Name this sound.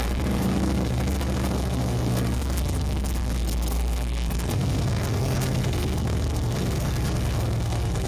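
motorcycle engine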